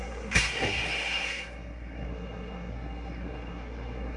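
Metro-North M7 railcar toilet flushing: a sudden loud rush about half a second in, lasting about a second with a whistling tone in it, over a steady low hum. A second rush starts at the very end.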